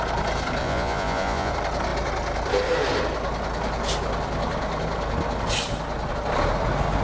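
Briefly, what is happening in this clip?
Cummins C-Series 8.3L six-cylinder diesel in a 1994 Kenworth K300 truck running steadily at idle.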